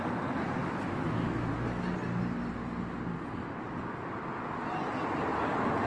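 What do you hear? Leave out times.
Steady road traffic noise from cars passing on the adjacent street, swelling and easing as vehicles go by.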